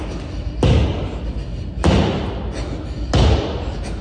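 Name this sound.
jump landings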